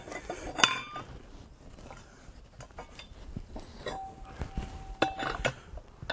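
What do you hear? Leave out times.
Scattered metal clinks and knocks from a Sealey TC960 manual tyre changer as a steel car wheel is set on its spindle and locked in place, steel striking steel with brief ringing.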